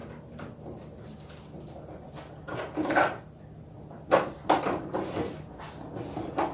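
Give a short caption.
Irregular knocks, clatter and rustling of someone rummaging for and gathering craft supplies.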